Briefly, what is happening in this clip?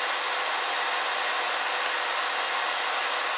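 Flames of a mass of burning matchsticks, a steady hiss with an occasional faint pop.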